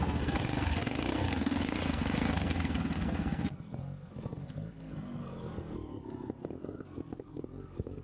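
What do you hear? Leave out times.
Trials motorcycle engine running and being revved up and down in short throttle blips, with a few sharp knocks and clatter.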